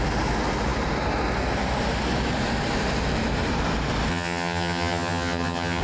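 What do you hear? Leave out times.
A car-carrier truck passing close on a rain-soaked highway, tyres hissing through the water, over steady rain and wind noise.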